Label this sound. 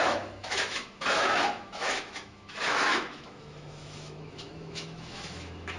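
scraping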